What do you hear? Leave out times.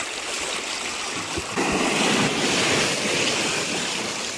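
Small ocean waves washing in among rocks and over sand.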